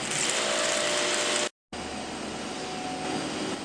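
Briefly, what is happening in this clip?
Hand-held air-powered rotary tool cutting and grinding away rubber around a damaged area of a large off-the-road tyre, opening the injury out to prepare it for a vulcanized repair. It gives a steady whine with a rhythmic pulsing as it bites.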